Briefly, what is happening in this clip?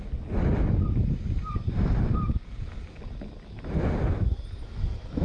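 Wind buffeting the microphone in repeated swells while riding a Canyon Spectral 29 mountain bike along a dirt trail, mixed with rumble from the tyres and bike over the ground.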